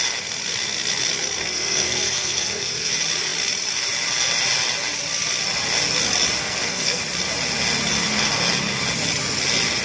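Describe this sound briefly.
Small high-speed rotary grinder with a burr running steadily, giving a high-pitched whine as it grinds out the exhaust port of an aluminium two-stroke motorcycle cylinder.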